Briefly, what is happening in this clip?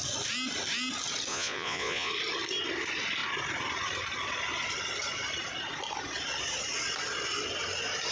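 Rigour electric sugarcane juicer running as cane stalks are fed into its rollers.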